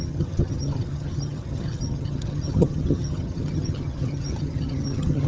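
Bicycle rolling along an asphalt path: a steady low rumble with scattered knocks and rattles, strongest about two and a half seconds in and again near the end. A faint high tick repeats about every half second.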